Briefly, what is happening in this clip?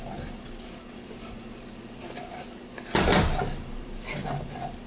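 Egg fried rice sizzling in a wok on fairly high heat while a wooden spatula stirs and scrapes it around the pan.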